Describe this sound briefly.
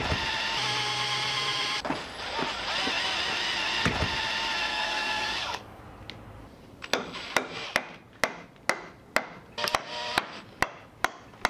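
Cordless drill with a Forstner bit boring into hardwood, running steadily with one brief pause.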